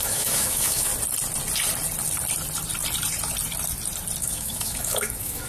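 Water poured in a steady stream into a pan of tomato and vegetable sauce, gushing and splashing into the liquid, easing off near the end.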